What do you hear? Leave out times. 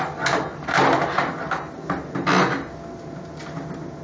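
Plastic corded desk telephone being handled: scattered clusters of clunks and clicks as the handset knocks about and keypad buttons are pressed.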